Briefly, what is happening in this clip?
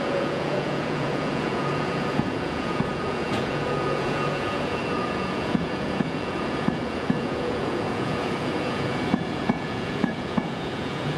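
Class 390 Pendolino electric multiple unit pulling away and gathering speed: a steady rumble with a whine that slowly rises in pitch.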